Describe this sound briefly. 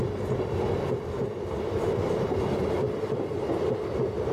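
Venice Simplon-Orient-Express Wagons-Lits carriages rolling past on the track. Their wheels make a steady rumble on the rails, with wheel clacks over the rail joints, growing slightly louder over the stretch.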